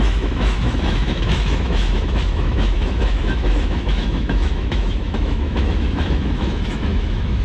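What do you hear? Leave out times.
Norfolk Southern freight train rolling past close by: a steady, heavy rumble with the wheels clacking over rail joints.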